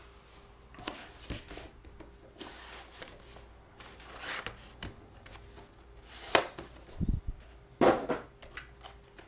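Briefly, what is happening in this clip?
Clear plastic shrink wrap and trading-card pack wrappers crinkling and being torn open by hand, in irregular bursts.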